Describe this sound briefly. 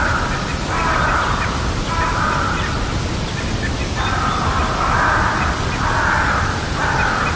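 Crows cawing.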